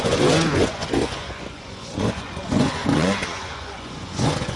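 Two-stroke Husqvarna enduro motorcycle revving in short throttle blips, the pitch rising and falling about once a second, as it picks its way over logs.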